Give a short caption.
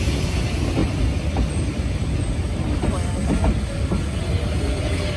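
Passenger train coaches rolling past close by: a steady rumble of wheels on rail, broken by irregular clacks as the wheels cross rail joints.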